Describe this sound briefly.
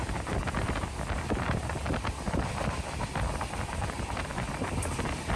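Wind buffeting the microphone over the steady rumble and irregular clatter of a passenger train running at speed.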